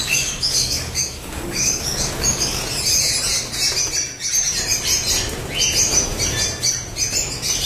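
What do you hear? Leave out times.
A flock of caged parrots, lovebirds and finches calling all at once, a dense, high, unbroken chatter, with wings fluttering as birds fly about the cages.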